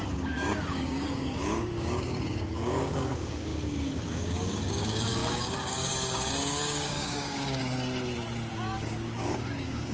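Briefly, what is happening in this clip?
Engines of small stock-class derby cars revving up and down over and over as the cars push and ram in the arena, with crowd voices throughout.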